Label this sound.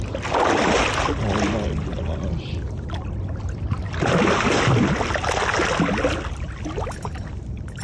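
fish splashing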